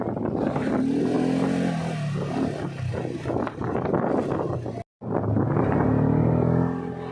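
ATV engine running under load as the quad is ridden over sand, its pitch rising and falling with the throttle. The sound cuts out for a split second about five seconds in.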